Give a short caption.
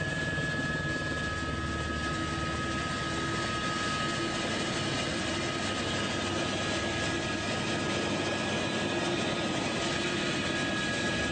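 Helicopter turbine engine and rotor heard from inside the cabin while landing.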